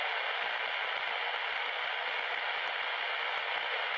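Baby monitor parent unit's speaker hissing with steady radio static, no voices coming through. The hiss is thin and tinny, with no deep sound and no hiss at the very top.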